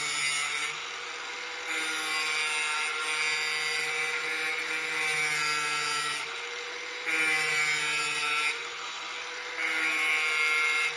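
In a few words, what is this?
angle grinder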